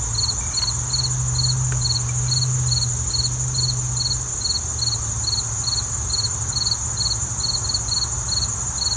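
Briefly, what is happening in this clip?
Insects singing in a steady chorus: a high-pitched drone with a regular pulsing chirp beneath it, over a faint low rumble.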